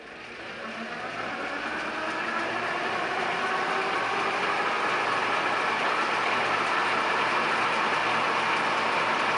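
Bafang BBSHD mid-drive e-bike motor under full throttle, driving the chain and spinning the lifted rear wheel up in the highest gear. It starts suddenly, rises in pitch and gets louder over about three seconds, then runs steady as the wheel holds at about 44 mph.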